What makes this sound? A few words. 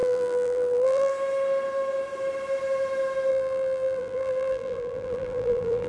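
steam whistle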